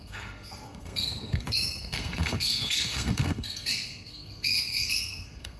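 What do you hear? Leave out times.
Lovebirds giving short bursts of high chirps, mixed with rapid clicking and rustling as a bird pecks and chews at a paper sheet on the wire cage top.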